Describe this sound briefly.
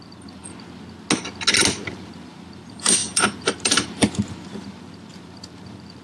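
Small open-end wrench clinking against the compressor wheel nut on a K03 turbo shaft as the nut is snugged up and tightened.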